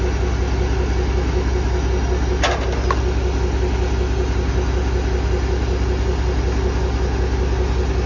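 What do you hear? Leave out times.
Foden recovery truck's diesel engine running steadily to work its crane as the FV432 engine pack is lowered.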